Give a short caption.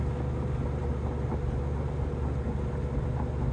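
Komatsu D53P bulldozer's diesel engine running steadily at an even pitch, a loud low drone with a steady whine above it.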